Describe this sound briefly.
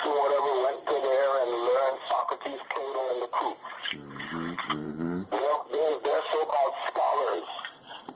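A voice speaking almost without pause, thin and narrow-band like a radio or an old recording.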